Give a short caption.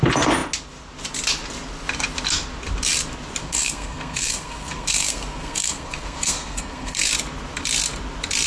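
Ratcheting torque wrench tightening bolts on a transfer case to 30 foot-pounds.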